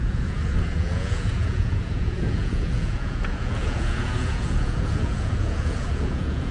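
Outdoor ambience of a busy open square, dominated by wind buffeting the microphone as a steady, uneven low rumble. Faint voices of people nearby come through underneath.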